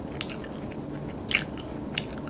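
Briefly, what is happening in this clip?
Close-miked chewing of a crispy breaded chicken nugget.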